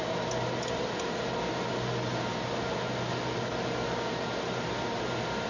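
Steady low hum and hiss of background machinery, with a few faint small clicks about half a second in as telephone wires are twisted together.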